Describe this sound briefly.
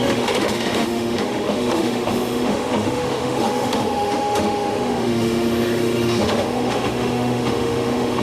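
Backhoe loader's diesel engine running, heard from inside the operator's cab; its pitch dips briefly and recovers several times as the digging arm and bucket work. Scattered knocks and clatter sound over it.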